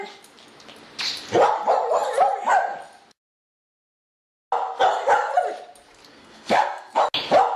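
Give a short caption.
A dog barking in short, repeated runs of barks.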